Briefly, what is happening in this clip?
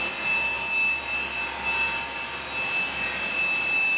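Octagonal drum honeycomb paper machine running steadily.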